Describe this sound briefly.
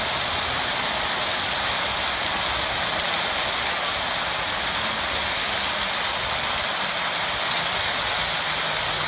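Large outdoor fountain: rows of water jets splashing steadily into a basin.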